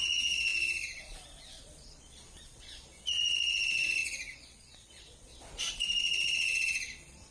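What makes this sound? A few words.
kingfisher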